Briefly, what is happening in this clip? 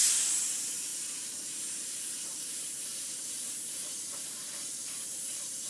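Sprayer spraying water onto a chromed steel fender during the water-rinse step of the spray-chrome process.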